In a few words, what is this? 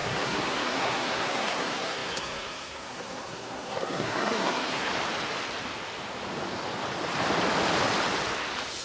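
sea waves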